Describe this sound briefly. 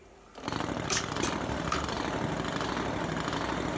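WIS PrepStar automatic weft-removal machine running in its cycle.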